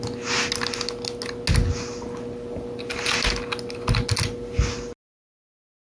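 Computer keyboard keys typed in irregular taps, one louder key strike a little under two seconds in, over a faint steady hum. The sound cuts off abruptly to dead silence about five seconds in.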